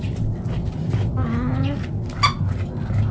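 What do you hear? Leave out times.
Backyard hens clucking and giving short calls, with many short taps.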